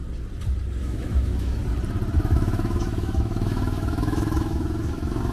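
Motorcycle engine running with street traffic rumble, its engine note coming in clearly about halfway through and holding steady.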